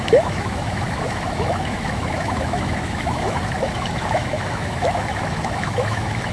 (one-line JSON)
{"title": "Meramec River Gravel Bar, Meramec Township, Missouri, USA - Riffle", "date": "2020-09-26 13:55:00", "description": "Sounds of a riffle from a gravel bar in the Meramec River.", "latitude": "38.53", "longitude": "-90.57", "altitude": "127", "timezone": "America/Chicago"}